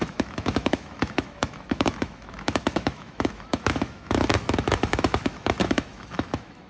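Fireworks going off in rapid, irregular sharp bangs and crackles, several a second, densest about four to five seconds in.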